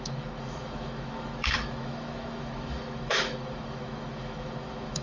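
Computer keyboard and mouse clicks: two distinct clicks about a second and a half apart, with a few fainter ticks, over a faint steady hum.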